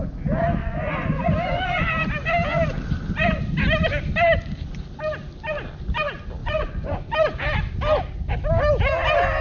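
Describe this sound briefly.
A pack of beagles baying while running a cottontail rabbit's track, in full cry.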